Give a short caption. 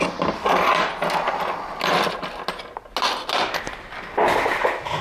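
Small tools and parts being handled and knocked about on a workbench: an irregular string of clicks, taps and light rattles as a lost small screw is hunted for.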